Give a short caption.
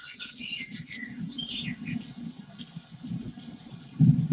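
Recorded ambient soundscape from the deepfocus.io website played through computer speakers.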